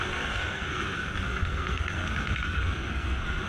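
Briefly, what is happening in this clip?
Dirt bike engine heard from on board while riding.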